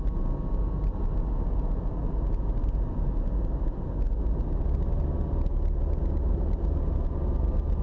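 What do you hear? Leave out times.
Car interior driving noise heard from inside the cabin: a steady low rumble of tyres and engine on the road. Faint whining tones drift slowly up and down in pitch as the speed changes.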